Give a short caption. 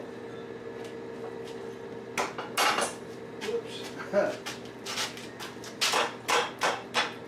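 Steel gantry crane parts and joint pins knocking and clinking together as they are fitted by hand.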